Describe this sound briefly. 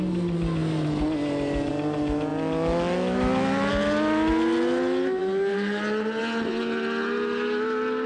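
Racing motorcycle engines at high revs, the pitch climbing through each gear and dropping sharply at the gear changes, several times.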